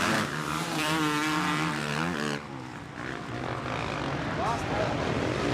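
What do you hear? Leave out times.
Several motocross dirt bikes racing, their engines revving up and down as they accelerate out of turns and climb a hill. The sound fades briefly a few times as the bikes pass by.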